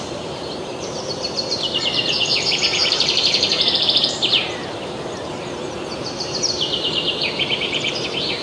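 A songbird singing faintly: two phrases of fast trills, each stepping down in pitch.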